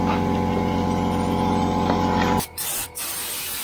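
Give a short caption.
Air-powered undercoating gun spraying Surface Shield undercoating.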